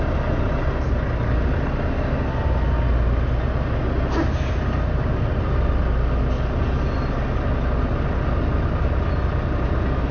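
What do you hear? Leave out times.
Semi truck's diesel engine running steadily at low speed as the rig creeps through a trailer yard.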